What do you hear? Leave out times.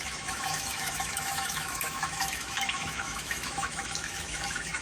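Water running steadily from a PVC pipe into the swirl pan of a homemade gold and black-sand separator, with small drips and splashes.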